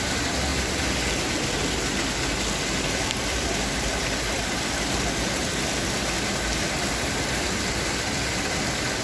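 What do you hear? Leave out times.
Small artificial waterfall splashing steadily over rocks into a shallow pool.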